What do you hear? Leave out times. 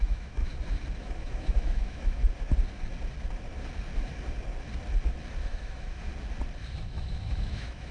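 Wind buffeting an action camera's microphone as a windsurfer planes across the water on a speed board: a gusty, fluttering low rumble over a steady hiss of water rushing past the board.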